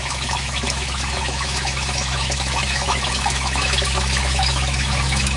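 Water trickling and pouring into a footer-drain sump basin, which is refilling while its pump is off. Just before the end the Zoeller submersible sump pump switches on and a steady hum starts.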